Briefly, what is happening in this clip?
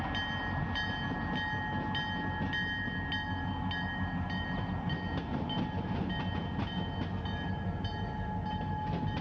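Freight train of tank cars crossing a railway diamond. A heavy diesel rumble fills the first part.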